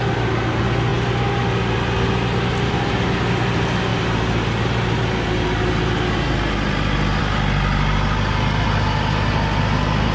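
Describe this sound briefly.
Diesel engine of a Thaco Forland truck loaded with acacia logs, running steadily under load as it climbs a dirt mountain track and drives past.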